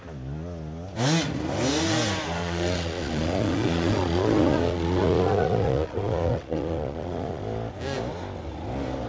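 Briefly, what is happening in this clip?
Off-road dirt bike engines revving hard under load, the pitch rising and falling over and over as the throttle is worked on a steep climb, with scattered knocks and clatter from the wheels on rock and roots.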